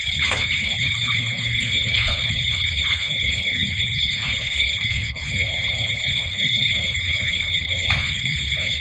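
Steady chorus of crickets, a continuous high trill at several pitches over a low steady hum, with a few faint clicks.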